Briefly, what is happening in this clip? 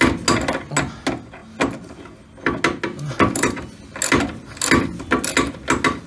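Hand ratchet clicking in quick runs of strokes as a lower control arm bolt is backed out of a VW Super Beetle's front suspension, with brief pauses between runs.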